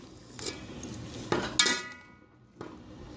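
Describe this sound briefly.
Slotted metal spoon clattering and scraping against a metal cooking pot as chicken pieces are added and spread into the vegetables.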